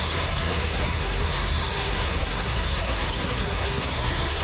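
Drag car's V8 engine idling through open exhaust headers, a loud steady low pulsing.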